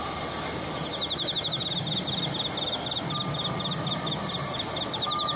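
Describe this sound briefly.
Insects chirping in a rural field.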